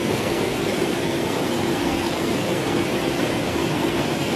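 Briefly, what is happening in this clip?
Steady splashing rush of water from a swimming pool's rock waterfall and bubbler fountain.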